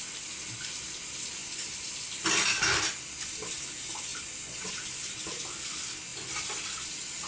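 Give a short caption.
Water running steadily, as from a tap, with a few clinks and knocks of dishes.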